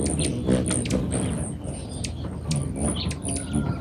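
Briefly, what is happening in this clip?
A crowd of hummingbirds at feeders, giving many quick, very high squeaky chips and chirps, with scattered sharp ticks.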